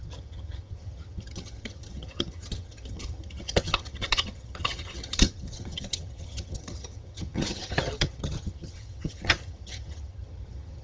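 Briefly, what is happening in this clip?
Printed cardboard tray of a Popin' Cookin' ramune candy kit being torn along its edges and folded by hand: irregular paper crackles, rustles and a few sharper snaps.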